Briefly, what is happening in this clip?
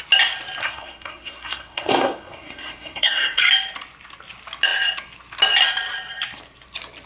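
Metal spoon repeatedly clinking and scraping against a ceramic soup bowl while soup is spooned up, some strikes leaving a brief ring.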